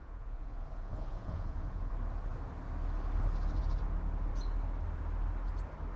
all the mornings of the ... - jan 27 2013 sun